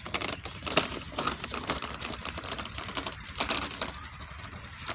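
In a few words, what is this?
toy car wheels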